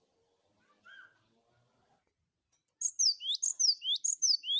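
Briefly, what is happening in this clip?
Cinereous tit (gelatik batu) singing.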